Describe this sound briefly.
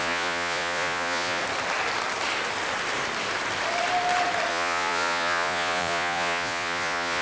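Audience applauding steadily, sustained throughout.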